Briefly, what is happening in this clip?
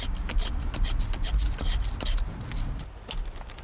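Knife work on wood: sharp knocks and cracks as a stick is split.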